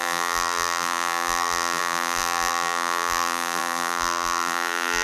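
Hydraulic press pump motor running with a steady whine while the ram presses down on a block of folded aluminium foil. Irregular low thuds sound underneath.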